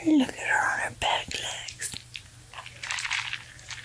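Soft whispering from a person, with a short low grunt about a third of a second in, the loudest sound here, and a breathy hiss near the end.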